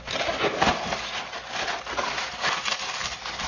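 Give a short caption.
Crinkling and crushing as an oatmeal creme pie is handled and broken up, in two long dense stretches.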